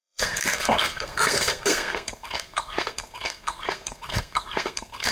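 Crisp crunching and chewing sounds: a dense, irregular run of crackles, as of crunchy food being bitten and chewed, starting about half a second in.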